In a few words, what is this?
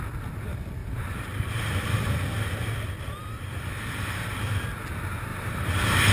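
wind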